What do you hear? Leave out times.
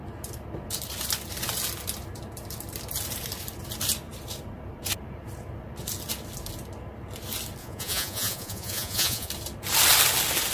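Small plastic bags of diamond painting drills crinkling and rustling as they are picked up and sorted on a table, with small clicks and taps between.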